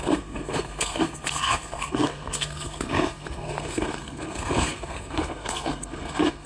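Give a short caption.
Crushed ice being bitten and chewed, with many sharp, irregular crunches close to the mouth.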